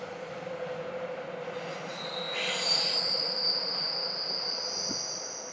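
Wheels of a freight train of loaded double-deck car-transporter wagons rolling through a tight curve. A steady rumble comes from the wagons on the rails. From about two seconds in, high, shifting squeals from the wheel flanges rubbing against the curved rail rise over the rumble and become the loudest sound.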